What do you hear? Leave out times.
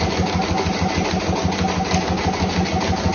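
Jack industrial straight-stitch sewing machine running steadily, stitching through quilted fabric and lining in a fast, even rhythm of needle strokes.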